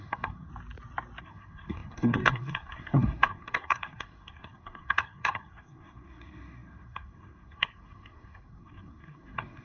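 Scattered sharp clicks and taps on a fiberglass bass boat, from the angler's footwork and gear on the casting deck. Two dull thumps about two and three seconds in are the loudest sounds. The clicks are busiest in the first half and run over a faint steady low hum.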